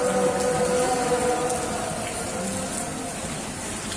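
Shallow sea water lapping and splashing among rocks, a steady noisy wash. A faint steady hum sits under it in the first half and fades.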